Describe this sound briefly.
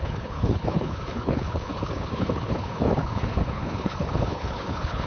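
Truck engine idling, an uneven low rumble with irregular knocks.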